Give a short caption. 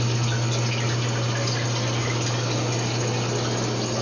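Water running steadily from a homemade terrarium canister filter, over the steady low hum of its pump.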